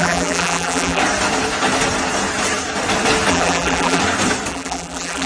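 Electric metal-rod straightening machine running, a steady motor hum at a constant pitch with scattered clicks and clatter of metal rod going through it.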